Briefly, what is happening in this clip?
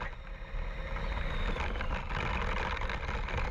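Radio-controlled car driving, heard from a GoPro mounted on it: a steady rumble of tyres and drivetrain over the ground.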